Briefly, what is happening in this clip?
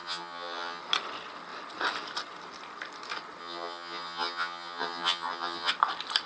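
Close-miked chewing and wet lip-smacking of a person eating rice and beef tripe by hand, an irregular run of small clicks and smacks.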